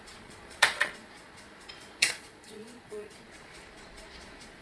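A spoon clinking against dishes while batter is spooned into small baking moulds. There is a quick pair of clinks about a second in, then one more a little over two seconds in.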